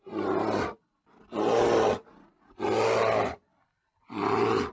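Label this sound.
bear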